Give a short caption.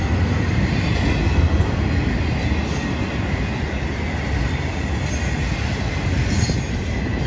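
Freight train's intermodal cars rolling through a road crossing, a loud rumble of wheels on rail with a steady high squeal from the wheels.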